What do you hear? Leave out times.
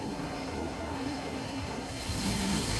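Steady jet turbine noise from the C-17 Globemaster III on the flight line.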